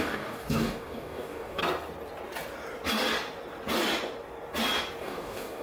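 Five short handling noises, about a second apart, as hands work at the third-brake-light opening on the pickup's cab roof; the middle three are the loudest.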